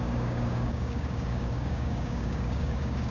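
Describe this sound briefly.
Bizon combine harvester's diesel engine and threshing machinery running steadily under load while harvesting wheat, a constant drone with a steady hum.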